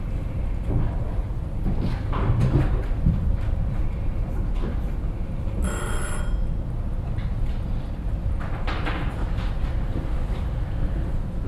An egg timer signifying that all of the windows may now be closed.
Deutschland